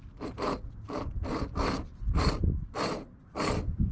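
Worn wheel hub bearing from a 1998 Jeep Wrangler TJ spun by hand, grinding in short gritty strokes about twice a second, "like grinding coffee": the bearing has failed, the fault that failed the Jeep's inspection.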